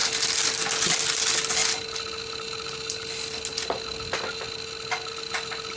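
Plastic film on a diamond-painting canvas crinkling and rustling under the hands for about two seconds. After that it goes quieter, with scattered light taps and clicks as the canvas edge is pressed and smoothed.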